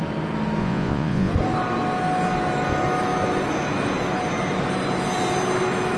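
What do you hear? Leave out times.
JCB Fastrac tractor running steadily while its tipping trailer unloads a load of grass silage.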